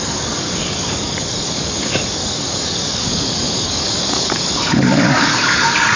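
Steady high-pitched drone of a rainforest insect chorus. About five seconds in, a louder, lower call with rapid pulses joins it.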